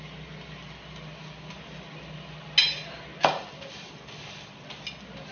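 Two sharp clinks of a steel spatula against a flat tawa griddle, about two-thirds of a second apart, over a steady low hum.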